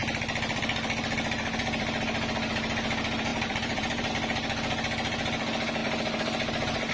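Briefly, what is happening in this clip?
Sawmill log band saw and its drive running, a loud, steady, even machine noise as logs are fed along the saw table.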